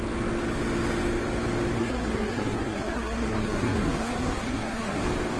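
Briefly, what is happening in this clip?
Hero Honda Pleasure scooter's small single-cylinder four-stroke engine running at a steady cruise, a constant hum with a few held tones. Heavy wind rush on the microphone from riding speed.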